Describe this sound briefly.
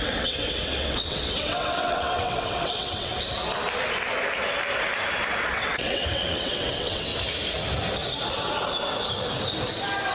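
Live basketball game sound in a large gym: the ball bouncing on the hardwood court, with voices in the hall.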